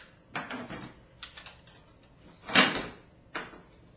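A few knocks and scrapes of things being handled against a wooden floor. The loudest is a longer scrape near three seconds in, with a sharp knock just after.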